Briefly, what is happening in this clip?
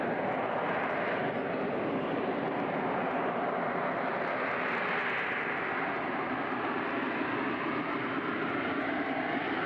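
Harrier jump jet's Pegasus vectored-thrust turbofan running at high power in slow, low flight: a loud, steady jet roar.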